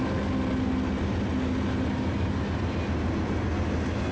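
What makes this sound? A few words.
freight train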